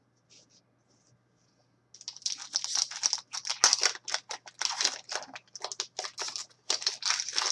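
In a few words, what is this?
card pack wrapper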